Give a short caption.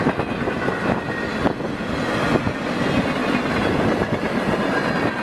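Freight train cars rolling past: a steady loud rumble of steel wheels on rail, with occasional clicks at the rail joints and thin high ringing tones from the wheels.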